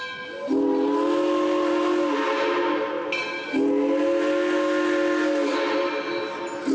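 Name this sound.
steam locomotive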